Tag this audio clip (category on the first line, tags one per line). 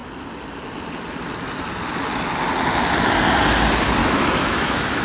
Sound effects > Vehicles
car
tampere
field-recording